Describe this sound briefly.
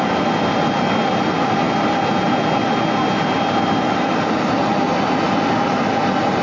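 Steady roar of airflow and jet engines heard inside an airliner's cabin, with a steady hum running through it.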